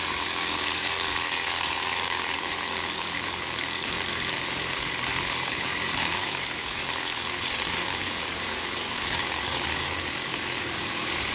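Mini chainsaw attachment driven by a DeWalt 12 V drill-driver running steadily with its chain bearing on a thin 2x2 pine strip, struggling to cut through it. The motor stops abruptly near the end.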